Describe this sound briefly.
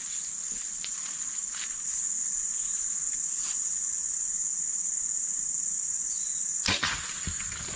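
A steady, high-pitched chorus of insects.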